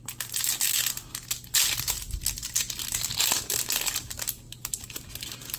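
A 2022 Bowman baseball card pack's foil wrapper being torn open and crinkled in the hands, in irregular bursts of crackling.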